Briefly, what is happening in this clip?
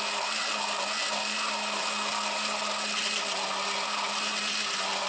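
Turbo EHM 899 electric blender with a plastic jar running steadily, blending guava pieces into juice.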